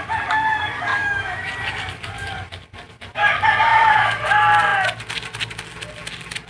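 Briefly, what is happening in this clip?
A rooster crowing several times, each crow a pitched call that bends up and down.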